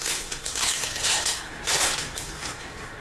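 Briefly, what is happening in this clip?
Trading-card pack wrappers being torn open and stiff hockey cards handled and flipped against each other: an irregular run of sharp crinkles and clicks.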